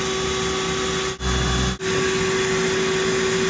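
Bee vacuum running steadily with a constant motor hum. Two short dropouts break it about one and a half seconds in, with a brief low rumble between them.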